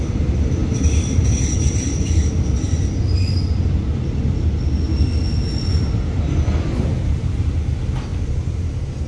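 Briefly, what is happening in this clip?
Passenger coaches of a train rolling slowly past along the platform as it brakes to a stop, with a steady low rumble.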